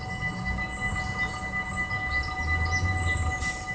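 Level-crossing warning bells ringing on without pause over the low rumble of a DD-AR double-deck electric train at the crossing. The rumble grows stronger about halfway through. Birds chirp in the background.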